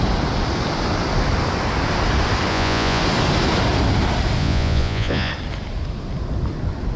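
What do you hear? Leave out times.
Surf breaking and washing up the beach, with wind buffeting the microphone.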